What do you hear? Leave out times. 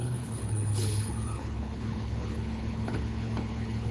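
McNeilus rear-loader garbage truck's engine idling steadily.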